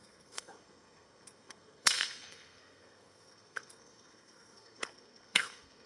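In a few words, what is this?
whip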